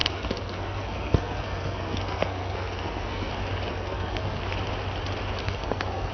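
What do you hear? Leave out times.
Steady rain falling, with many small drop ticks through it.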